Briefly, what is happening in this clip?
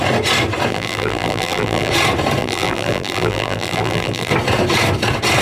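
Hook tool cutting into the hollow of a wooden box spinning on a treadle-driven pole lathe, a steady rhythm of short scraping cuts with each stroke of the lathe.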